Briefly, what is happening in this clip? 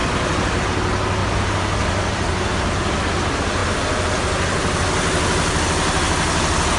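Air-cooled KHD Deutz V8 diesel of a MAN KAT1 military truck running steadily.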